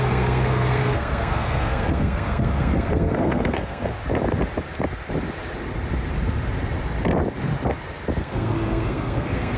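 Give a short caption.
Box truck driving at highway speed, heard from inside the cab: steady engine and road noise.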